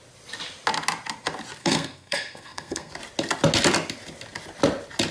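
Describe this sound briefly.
Irregular clicks, taps and rattles of a screwdriver and hands working on a robot vacuum's plastic chassis while Phillips screws are backed out of the suction motor mount.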